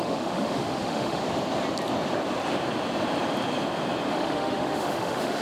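Ocean surf breaking and washing up a beach: a steady, full rush of water that holds evenly throughout.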